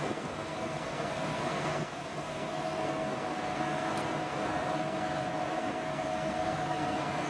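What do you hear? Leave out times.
A WWII DUKW amphibious truck's original gasoline engine running steadily as it cruises in the water: a loud, even drone with a steady whining tone on top, mixed with water rushing along the hull.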